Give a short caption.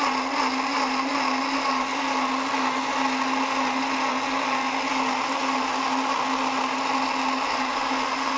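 High-powered countertop blender running steadily, pureeing cooked vegetables with raw spinach and basil into a creamy green soup.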